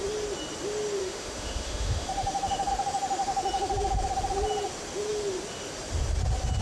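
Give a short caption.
Owls hooting.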